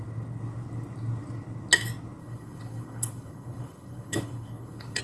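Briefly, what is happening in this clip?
Metal spoon and fork clinking and scraping against a ceramic plate while eating rice, about five sharp clinks.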